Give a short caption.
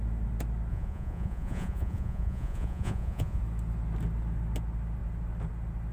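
Steady low engine and tyre drone heard from inside a car driving on a wet road, with scattered sharp ticks through it.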